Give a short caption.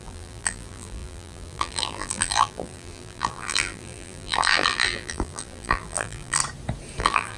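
Metal spoon stirring a thick clear gel in a small glass bowl.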